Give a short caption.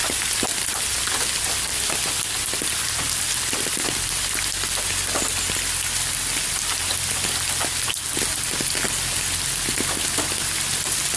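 Gentle rain falling on concrete.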